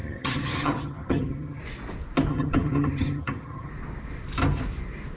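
Driveshaft and carrier bearing being forced up into place under the car: a run of irregular metal knocks and clunks, about six in all, over a low handling rumble.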